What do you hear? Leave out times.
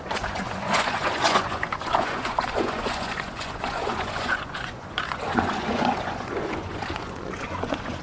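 Water splashing and sloshing in uneven bursts, with trickling in between, as mud crabs are rinsed.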